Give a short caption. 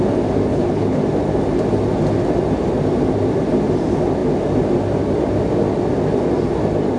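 De Havilland Canada Dash 8-100's turboprop engines and propellers droning steadily, heard from inside the passenger cabin.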